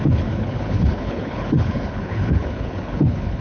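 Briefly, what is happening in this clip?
Car driving in the rain.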